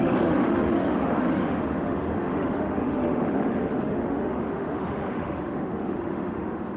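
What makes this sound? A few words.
jet airliner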